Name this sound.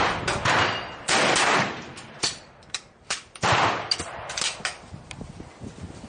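rifle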